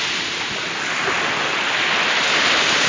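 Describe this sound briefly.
Small waves breaking and washing up a sandy beach.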